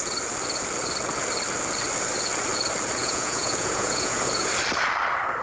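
Lit fuse of a match-head PVC pipe detonator hissing steadily for about five seconds, then a sudden sharp bang as the detonator goes off, dying away over about a second.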